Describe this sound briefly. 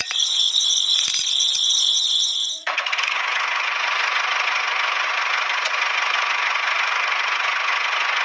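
Small electric motor of a toy straw blower running steadily with a dense whir.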